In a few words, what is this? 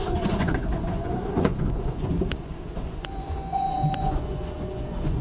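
tram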